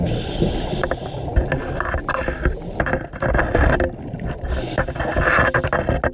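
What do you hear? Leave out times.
Underwater scuba sound.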